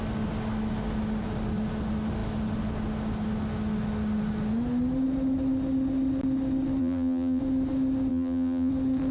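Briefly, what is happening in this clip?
Radio-controlled model airplane's motor and propeller heard close up from a camera on the plane: a steady drone over rushing air noise.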